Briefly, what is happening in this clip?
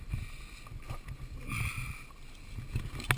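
Low rumbling wind and handling noise on a body-worn camera's microphone as a rescue climber moves down through cliffside brush.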